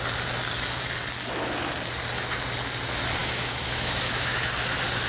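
Marinated dorado fillet sizzling in hot olive oil in a stainless steel frying pan, the sizzle starting as the fillet goes into the oil and growing a little louder in the second half.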